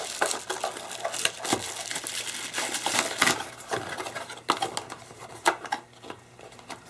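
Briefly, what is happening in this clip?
A pink plastic anti-static bag crinkling as it is handled and folded.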